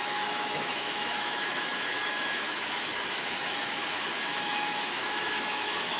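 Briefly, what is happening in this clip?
Electric hair clippers running steadily: an even motor whine over a hiss.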